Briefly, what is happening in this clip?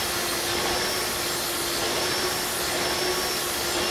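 Corded angle grinder with a 40-grit ceramic flap disc grinding the cutting edge of a steel lawn mower blade to sharpen it. A steady high motor whine runs over a harsh grinding hiss.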